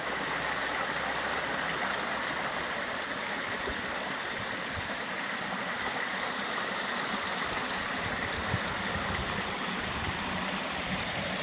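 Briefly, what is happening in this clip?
Small forest stream running over rocks and flat rock slabs: a steady rush and splash of water.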